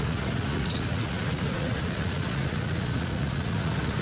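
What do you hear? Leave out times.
Steady low outdoor rumble.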